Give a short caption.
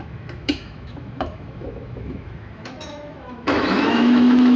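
A few clicks and knocks as the steel jar of an electric mixer grinder is handled and its lid fitted.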